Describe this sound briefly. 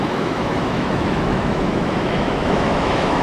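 Surf breaking and washing up the beach, with wind buffeting the microphone.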